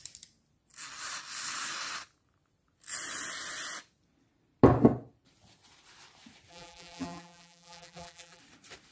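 Aerosol spray can hissing in two steady spurts of about a second each onto a fishing reel's body, after a short rapid crackle. Near the middle comes a loud thump, then soft rustling of a paper tissue as the reel is wiped.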